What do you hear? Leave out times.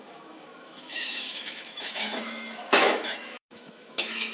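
A perforated steel ladle scraping and clinking against a steel kadai while roasted chironji are stirred and scooped out of the ghee.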